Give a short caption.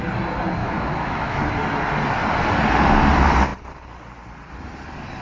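A motor vehicle passing close.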